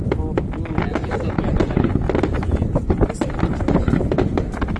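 Aerial fireworks bursting in quick succession: a rapid, irregular string of bangs and crackles from many shells at once, over a low rumble.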